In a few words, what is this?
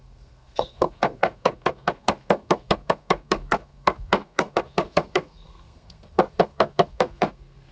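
meat mallet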